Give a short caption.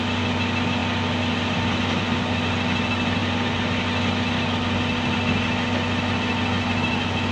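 Komatsu PC200 excavator's diesel engine running steadily under load as the machine strains on the truck ramps.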